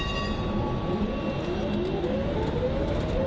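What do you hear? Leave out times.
Amsterdam GVB city tram running past at street level over a steady bed of street noise.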